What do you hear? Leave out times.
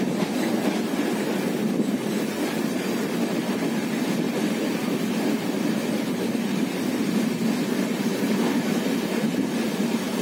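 A passenger train running along the track, heard from aboard: a steady rumble of wheels on rail, with occasional clacks.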